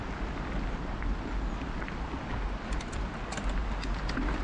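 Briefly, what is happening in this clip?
Mountain bike being ridden: wind rumbling over the microphone, with the hiss of the tyres rolling and scattered small clicks and crackles.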